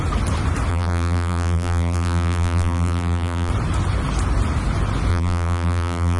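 Steady rain falling, with scattered drops ticking now and then.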